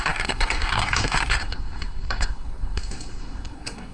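Typing on a computer keyboard: a fast run of keystrokes for about two seconds, then a few scattered key presses near the end.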